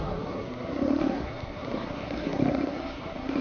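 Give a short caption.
Husqvarna dirt bike's engine revving in repeated surges and drops as the throttle is opened and closed.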